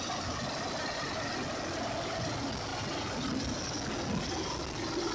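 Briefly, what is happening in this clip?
Rescue helicopter hovering overhead.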